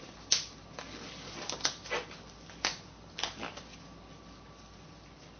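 Disposable rubber gloves being pulled on, stretched and snapped against the wrist: a series of sharp snaps and crinkles, the loudest less than half a second in, then quiet in the last two seconds.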